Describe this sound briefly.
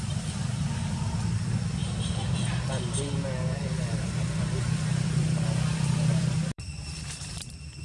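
A motor vehicle engine idling steadily nearby, with people talking faintly in the background.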